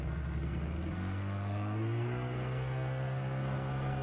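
Small boat's outboard motor speeding up: its pitch climbs about a second in, then holds steady as the boat runs under way.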